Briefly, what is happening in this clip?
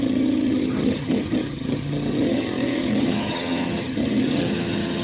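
Motorcycle engine running under load, its pitch rising and falling again and again as the throttle is opened and closed, with quick repeated revs in the last part, over a steady high hiss.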